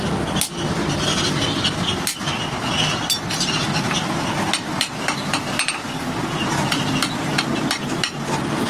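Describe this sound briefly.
Hammer blows ringing on a steel anvil as red-hot rebar is forged into blacksmith tongs, with a sledgehammer struck alongside the hand hammer.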